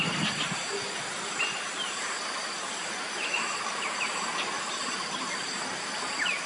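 Steady high-pitched drone of forest insects, with scattered short bird chirps over it. Near the start there is a brief cluster of knocking and scraping from hand work.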